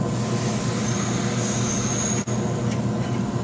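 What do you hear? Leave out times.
PHI 2CPV pneumatic end finishing machine running with a steady hum.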